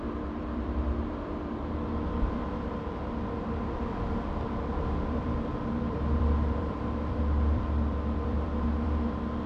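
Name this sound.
machine hum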